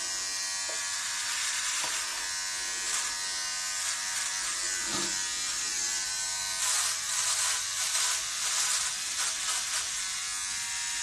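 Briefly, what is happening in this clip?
Handheld electric trimmer running continuously as it trims hair around the ear and neck, a steady motor buzz that rises and falls a little in level.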